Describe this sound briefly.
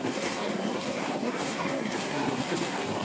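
An old Hashimoto sheetfed offset printing press running at speed: a steady mechanical clatter with an even, repeating clicking as the sheets are fed, printed and delivered.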